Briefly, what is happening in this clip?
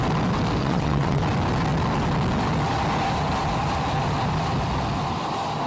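Motorcycle running on the road, heard from a camera strapped to the rider's chest.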